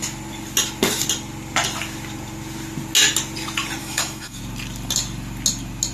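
Metal spoons clinking and scraping against plates while eating: a string of short, scattered clinks, the sharpest one a little over two and a half seconds in.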